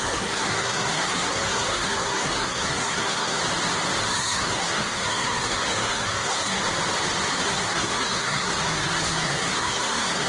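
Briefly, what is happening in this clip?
Inside a transit bus driving in heavy rain: a steady wash of rain and wet-road tyre noise over a faint low engine hum, with a few brief louder swishes.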